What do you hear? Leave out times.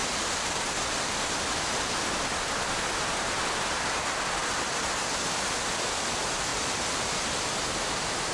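Steady wind noise: an even, unbroken rushing hiss.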